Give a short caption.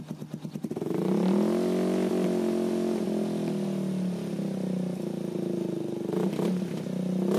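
Yamaha Vega Force i's single-cylinder four-stroke engine through an Endurance aftermarket muffler, idling.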